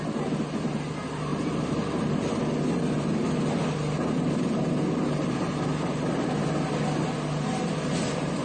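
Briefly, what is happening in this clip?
Running noise of an LHB passenger coach rolling along the rails, heard from aboard the moving train.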